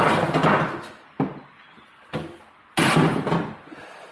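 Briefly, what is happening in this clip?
Sheet metal duct parts being knocked and fitted together: a run of sharp metallic knocks, each with a short ring.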